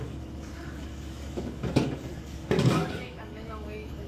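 Light clinks and knocks of stainless-steel food pans and utensils at a sandwich prep counter, a few separate taps with the sharpest about halfway through. A short bit of voice comes shortly after.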